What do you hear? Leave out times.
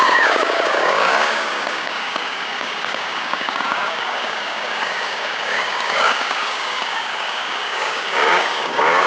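Trials motorcycle engine revved in repeated short throttle bursts, its pitch rising and falling, with a few sharp clicks among them.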